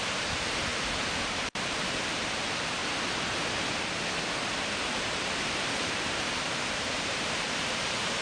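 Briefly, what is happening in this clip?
Shiraito Falls, many thin streams of spring water falling over a wide cliff into a pool, making a steady, even rush of falling water.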